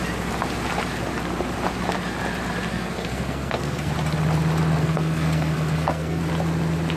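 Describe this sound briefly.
Lifted Ford Excursion's engine running steadily.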